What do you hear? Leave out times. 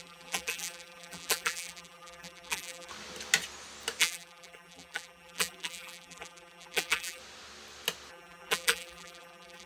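A metal fork and dishes clinking against a plastic bowl and a glass tabletop while boiled shrimp are handled.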